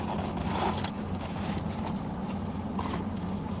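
A leather handbag being handled and its pockets opened: soft rustling with a few light clicks and jingles from its metal hardware and chain handles, over a steady low hum.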